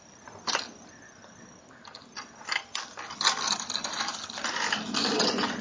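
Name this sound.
bicycle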